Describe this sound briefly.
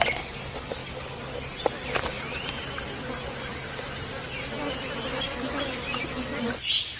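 Steady high-pitched drone of rainforest insects, with scattered sharp cracks and crunches as a jaguar bites through a turtle's shell.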